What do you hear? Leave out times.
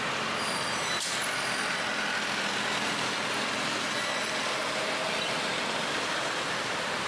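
Jet engines of a taxiing Qatar Airways Airbus A330 running at low power: a steady rushing noise with a faint whine that slowly shifts in pitch.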